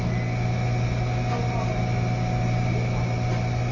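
Laundromat ambience: the steady running hum of commercial front-loading washing machines, a constant low hum with fainter higher-pitched tones over it.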